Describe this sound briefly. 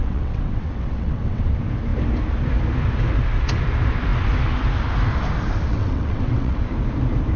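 Wind rumbling on the microphone of a moving rider, with a car passing on the road alongside.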